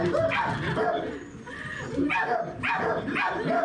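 Pembroke Welsh corgi yipping and whining in excitement: a quick run of short, high cries, some sliding upward, with a brief lull about a second in.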